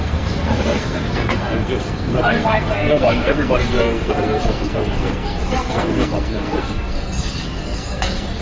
coffee on the square
Captation : ZOOM H6
Euskadi, España